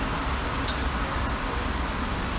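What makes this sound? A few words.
dove wings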